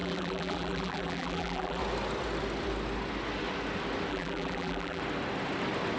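Volkswagen Vento's 1.2 TSI turbocharged four-cylinder petrol engine idling steadily, heard with the bonnet open, with a faint steady tone over the low running sound.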